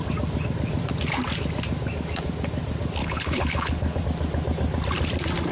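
Hands splashing and squelching in shallow muddy water while groping through the mud for fish, in short bursts about one, three and five seconds in, over a steady low motor drone.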